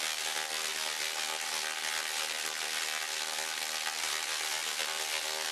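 Solid-state Tesla coil, driven by a CM600 IGBT bridge, firing long sparks from its top load into the air: a steady, loud, pitched buzz with a dense crackling hiss over it.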